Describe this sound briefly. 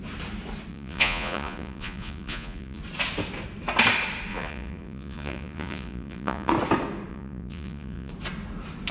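A bricklayer's footsteps and the handling of tools and bricks.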